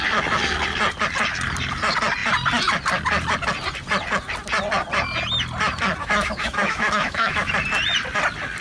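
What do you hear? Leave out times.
A flock of domestic ducks and chickens being fed corn.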